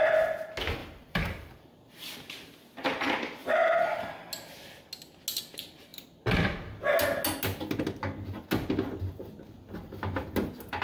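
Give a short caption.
Hand work on a furnace air handler's sheet-metal cabinet as the blower assembly is secured.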